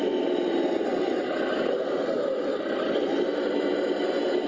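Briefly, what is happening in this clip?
Steady engine-like running from a 1/10-scale RC Defender D90 crawler, its pitch slowly rising and falling as it drives.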